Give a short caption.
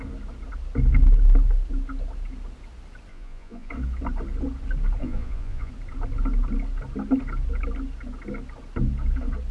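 Water sloshing and splashing against a small boat's hull. It comes in uneven waves of sound.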